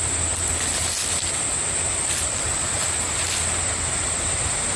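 Steady, high-pitched insect chorus in the woods, one unbroken buzz, over a low hum, with a few faint clicks about a second apart.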